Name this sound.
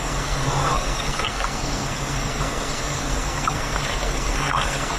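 water splashing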